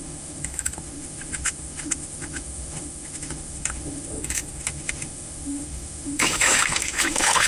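A few faint clicks, then about six seconds in, caught piranhas start flapping and splashing hard in shallow water in the bottom of a wooden canoe.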